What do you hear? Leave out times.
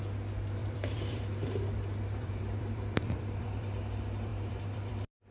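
Steady low hum over the quiet bubbling of a creamy sauce simmering in a frying pan.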